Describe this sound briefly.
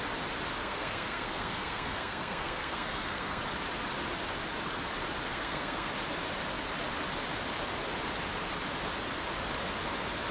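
Steady rush of water from a rocky mountain creek spilling over boulders, an even hiss with no breaks.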